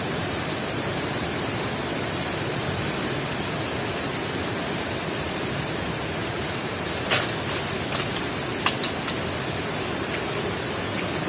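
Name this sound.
river water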